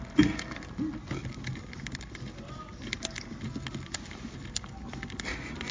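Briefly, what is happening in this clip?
Budgerigars pecking and cracking millet seed among wood shavings: scattered small irregular clicks and light rustling.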